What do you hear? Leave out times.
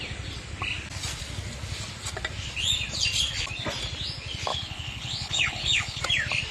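Birds chirping repeatedly in short, high, falling chirps, some in quick runs of four or five.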